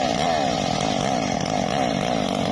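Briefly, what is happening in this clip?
Stihl MS381 two-stroke chainsaw cutting through a thick durian trunk, running at high revs. Its pitch dips and climbs several times as the chain loads up in the cut.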